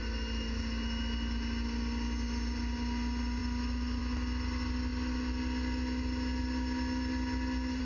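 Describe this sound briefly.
Race car engine heard from inside the cabin, pulling hard at full throttle with the revs climbing steadily.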